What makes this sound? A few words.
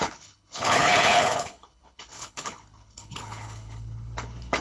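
moped engine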